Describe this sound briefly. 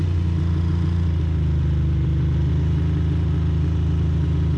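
Ducati Monster's V-twin engine running under the rider at low road speed, a steady low drone.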